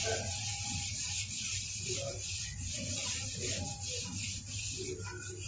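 Pencil lead rubbing and scratching on paper in light, repeated strokes as an oval is sketched.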